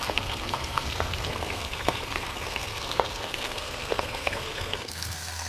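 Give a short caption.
Pork-coated bread slices deep-frying in hot oil in a pan.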